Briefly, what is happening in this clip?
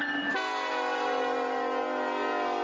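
Union Pacific freight locomotives passing close, diesel engines rumbling with a bell ringing at an even beat.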